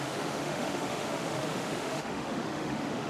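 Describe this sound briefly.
Steady rushing background noise with no distinct events.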